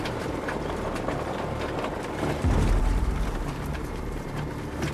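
Wood chipper running: a steady low engine drone with scattered clicks, and a sudden heavier low surge about two and a half seconds in.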